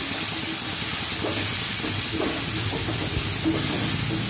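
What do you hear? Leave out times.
Chopped onions frying in hot oil in a non-stick kadai: a steady sizzle, with light scraping and tapping of a wooden spatula stirring them.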